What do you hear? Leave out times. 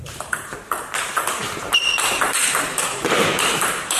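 A table tennis rally.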